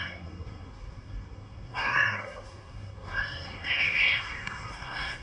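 A cat meowing several times in short calls that rise and fall in pitch: one at the start, one about two seconds in, and a quick run of calls near the end.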